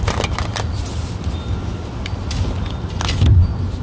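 Tarot cards being handled and drawn from the deck: light rustles and taps, then one louder thump about three and a half seconds in, over a steady low rumble.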